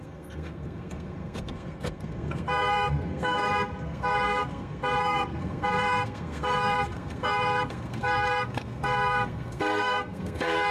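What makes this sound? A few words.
car alarm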